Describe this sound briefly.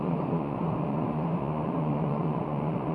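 Steady machine hum with a low droning tone.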